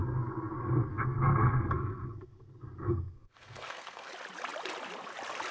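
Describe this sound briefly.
A loaded canoe being hauled over a beaver dam: muffled rumbling with a few knocks as the hull drags over sticks and water.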